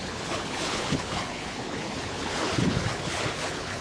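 Wind buffeting the microphone over the wash of the sea around the boat, a steady rushing noise. A short knock about a second in and a couple of low thumps near the middle.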